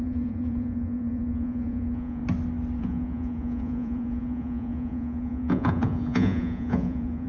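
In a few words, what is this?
lathe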